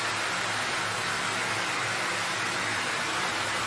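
Steady hiss of steam jetting from a Steamist steam head into a steam shower, with a faint low hum underneath.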